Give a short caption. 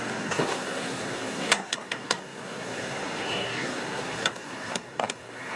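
Irregular knocks and clatter of pots and utensils in a street-food stall kitchen, over a steady hum.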